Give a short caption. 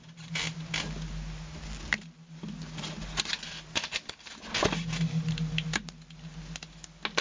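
Plastic LED bulb housings being pried and pulled apart by hand: a run of irregular sharp clicks, cracks and scrapes, with a low hum coming and going underneath.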